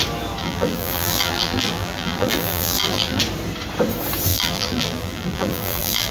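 Sole elliptical trainer in use, giving off faint clicks in pairs, one pair about every second and a half in time with the pedal strides.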